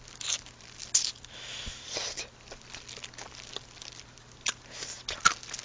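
Close-miked eating of fried chicken wings: crisp skin crunching and meat tearing off the bone, with chewing, in short scattered crackles and a longer crackly stretch about one and a half seconds in.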